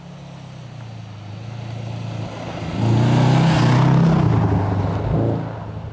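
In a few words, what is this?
car engine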